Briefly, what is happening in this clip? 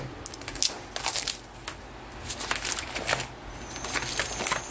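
Packaging crinkling and rustling as it is handled, uneven, with many small sharp clicks.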